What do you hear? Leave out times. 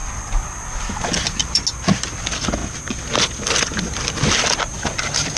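Clicks, knocks and rustles of hands handling fishing gear on a plastic kayak.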